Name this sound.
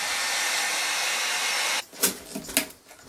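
heat gun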